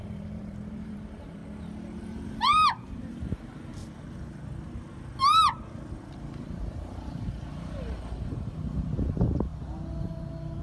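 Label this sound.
dance music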